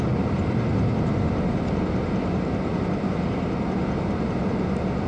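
Steady car cabin noise while driving: a low engine hum under a steady hiss of tyres on a wet road.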